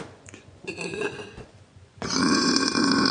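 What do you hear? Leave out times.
A woman burping into the neck of a latex balloon, inflating it.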